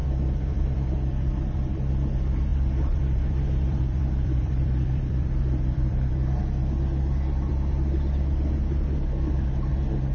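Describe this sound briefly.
Vehicle engine running steadily as it drives, with a low, even drone and road noise.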